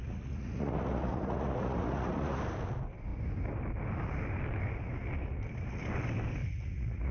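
Strong wind buffeting the action camera's microphone while riding a kitefoil in high wind: a loud, steady rumble that swells about half a second in.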